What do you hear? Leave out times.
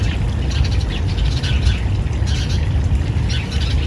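Garden pond ambience.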